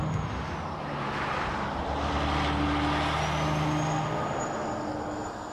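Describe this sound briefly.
Big-rig semi truck passing by on the road.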